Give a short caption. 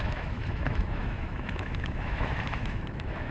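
Mountain bike riding a dirt trail: a steady rumble of wind on the microphone and tyre noise, with scattered small clicks and rattles from the bike.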